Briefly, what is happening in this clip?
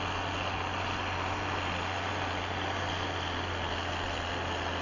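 Large John Deere tractor's diesel engine running steadily under load while pulling a plough through dry soil, a constant low drone with a noisy hiss above it.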